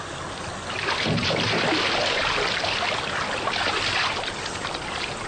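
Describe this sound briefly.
Shallow water splashing and trickling as a hand moves in it, coming in uneven surges.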